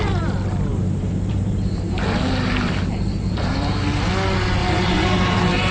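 Small electric motor of a remote-control speedboat (a 380 motor) whining, its pitch falling and rising as the throttle is eased and opened, over a steady low hum.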